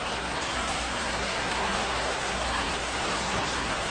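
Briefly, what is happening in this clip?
Steady rain falling.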